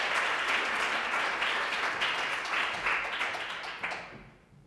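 Audience applauding, a dense round of clapping that dies away over the last second or so.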